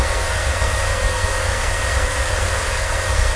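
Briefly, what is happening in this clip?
Steady background hum: a low rumble with a few faint steady tones and an even hiss, with no distinct events.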